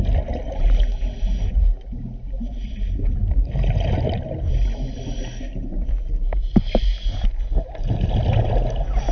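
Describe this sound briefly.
A scuba diver breathing through a regulator underwater.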